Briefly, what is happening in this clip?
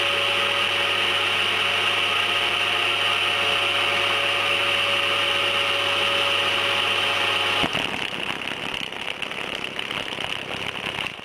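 Steel shaft spinning in cast-iron pillow-block bearings, its drive running with a steady mechanical whine and hum.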